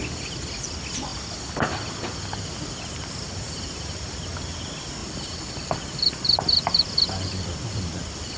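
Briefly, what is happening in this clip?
Insects chirring steadily.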